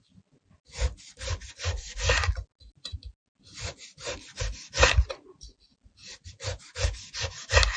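Kitchen knife slicing a sudachi, a small Japanese citrus, into thin rounds on a wooden cutting board. Short scraping strokes through the rind, each with a soft knock on the board, come in three runs of about two seconds each.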